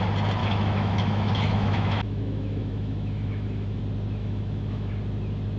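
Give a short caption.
Steady low mechanical hum, like a running engine or machine, under a loud rushing noise.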